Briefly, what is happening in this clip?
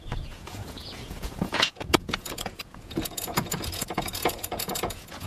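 Hand ratchet clicking and metal wrenches clinking against the steering knuckle while the lower ball joint's pinch bolt and nut are loosened and taken off.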